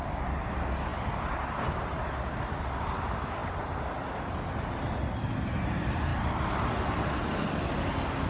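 Interstate highway traffic passing steadily: a continuous wash of tyre and engine noise that swells slightly about six and a half seconds in.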